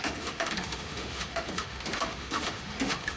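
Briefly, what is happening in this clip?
Thin stainless-steel stovepipe of a homemade wood stove being taken apart and rolled up: a quick run of metallic clicks, knocks and rattles as the pipe sections, hose clamps and springy sheet are handled.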